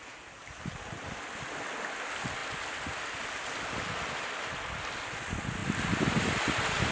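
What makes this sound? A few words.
waves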